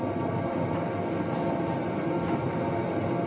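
A pan of beef and potato curry simmering, under a steady mechanical hum with a few constant tones running through it.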